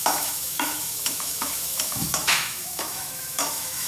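A plastic spatula stirs a chopped curry base frying in oil in a non-stick wok, scraping and knocking against the pan at irregular moments over a steady sizzle.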